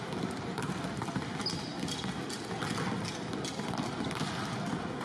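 Volleyballs being hit and bouncing on a hardwood court during pre-match warm-up: irregular sharp smacks, several a second, over a steady crowd murmur.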